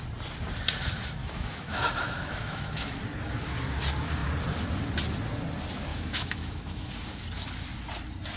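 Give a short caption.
Footsteps of a person walking.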